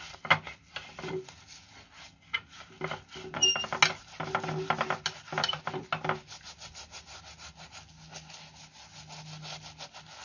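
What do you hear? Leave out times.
Mesh scouring pad scrubbing a scissors blade in a glass dish of soapy liquid: fast, continuous rubbing strokes that come in louder spells, with a few sharp knocks now and then.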